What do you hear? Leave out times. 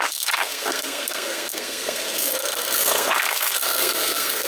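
Hand work on a concrete paver path: scattered sharp knocks and clicks.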